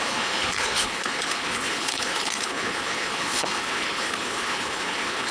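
A few short, light clicks and rustles of movement through garden shrubs, bunched in the first half, over a faint steady outdoor background.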